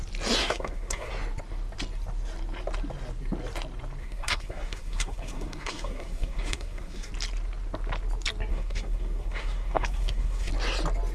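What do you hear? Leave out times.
Close-up sound of a man eating rice and cluster-bean curry by hand: steady chewing with many small wet mouth clicks, and his fingers working the food on a steel plate.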